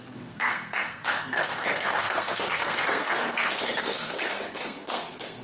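Applause: a few sharp claps about half a second in, then many hands clapping together, dying away near the end.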